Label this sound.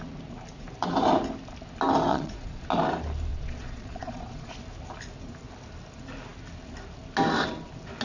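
spatula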